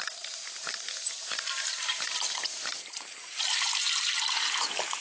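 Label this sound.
camping stove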